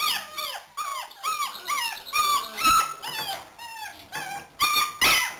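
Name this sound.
puppy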